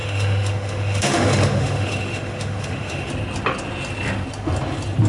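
Electric oven's clockwork timer ticking, quick and even, over a steady low hum. A loud clatter comes about one and a half seconds in, and a softer knock near the end.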